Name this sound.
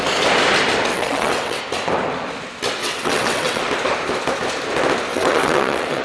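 paintball marker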